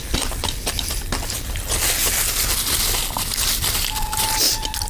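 Close-miked fingers squishing and scraping mashed aloo bharta and rice across a steel plate, with chewing, in a run of small wet clicks. About four and a half seconds in there is a short loud rustle of a tissue wiped across the mouth.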